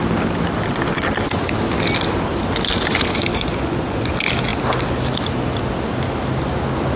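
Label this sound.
ferro rod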